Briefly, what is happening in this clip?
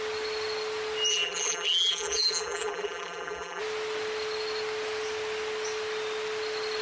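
A steady pure tone from an isochronic-tone track sounds under a recording of wild birdsong over a faint even hiss.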